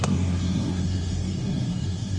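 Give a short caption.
A motor vehicle's engine running nearby with a steady low drone.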